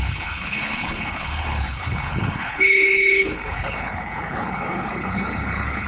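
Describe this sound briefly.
Container truck's engine running steadily as it turns a hairpin bend, with a vehicle horn sounding.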